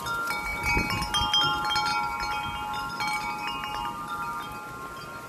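Wind chime stirred by the wind: its tubes are struck again and again over the first three seconds, and their clear, overlapping tones ring on and slowly fade, over a low rush of wind.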